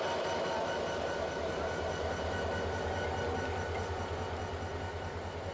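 Diesel locomotive engine running close by: a low pulsing hum with steady whining tones above it, easing off slightly toward the end.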